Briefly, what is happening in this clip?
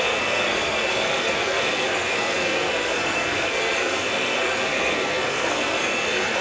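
Steady hiss and hum of glassworks machinery: a rotary glass-forming machine running with its ring of gas burners lit.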